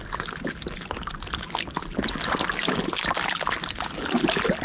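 Shallow water lapping and trickling at the shoreline close to the microphone, with many small irregular splashes.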